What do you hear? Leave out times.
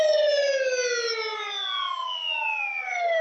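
Banshee flywheel motors in a modified Nerf Swordfish revving on the rev trigger.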